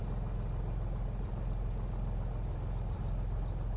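Cessna 182 Skylane's piston engine idling steadily with the propeller turning slowly, heard inside the cabin.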